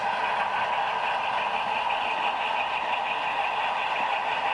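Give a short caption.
Diesel engine sound played through the small speaker of a sound-equipped model diesel locomotive, running steadily with an even fast pulse as the locomotive rolls along the track.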